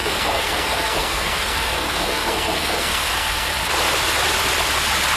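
Steady rush and splash of hose water pouring over a ship's wooden deck and down its steps during deck washing, getting a little louder about four seconds in.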